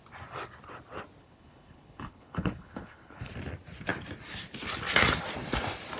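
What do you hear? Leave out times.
Paper pages of a booklet being handled and turned. Light rustles and scrapes come first.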